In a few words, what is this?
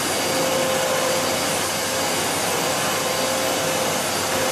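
vacuum cleaner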